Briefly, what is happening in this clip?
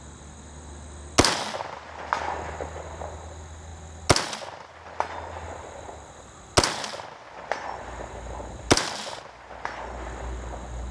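Early AR-15 rifle fired in slow, aimed semi-automatic shots.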